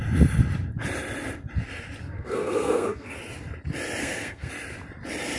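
A cyclist's heavy, rhythmic breathing: quick breaths in and out, about one and a half a second, from the effort of pedalling uphill.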